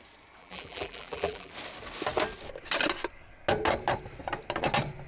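Two-sided stovetop toastie maker being shut over a sandwich and its handles clipped together on a gas hob: a run of about a dozen sharp clicks and clanks, starting about two seconds in.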